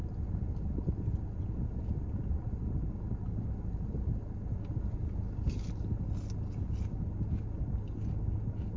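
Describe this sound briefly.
Eating crispy fried chicken strips.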